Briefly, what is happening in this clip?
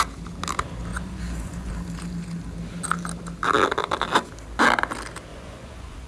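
A soft avocado-shaped coin purse being handled and pressed into glossy slime with glitter: several short scraping, crunchy bursts.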